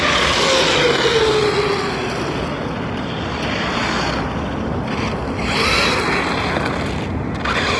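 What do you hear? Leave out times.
Traxxas Stampede 4x4 RC monster truck with a 4,350 kV brushless electric motor on a 2S LiPo, making several fast passes across the asphalt. Its motor and drivetrain whine rises and falls in pitch with each pass.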